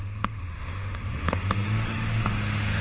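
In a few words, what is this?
UTV engine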